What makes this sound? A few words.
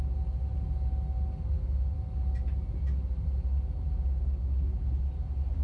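electric locomotive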